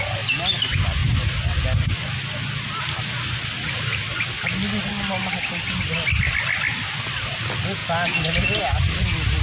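Wind gusting over the microphone in uneven low rumbles, with faint voices talking and a few short high chirps.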